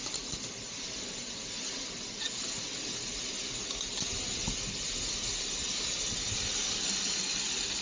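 Zipline trolley pulleys running along the steel cable as two riders are brought back in: a steady high hiss that grows slightly louder as they near the platform, with a few light metallic clicks.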